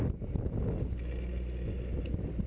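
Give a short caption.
Fishing boat's engine running with a steady low drone, with wind buffeting the microphone and water sloshing against the hull.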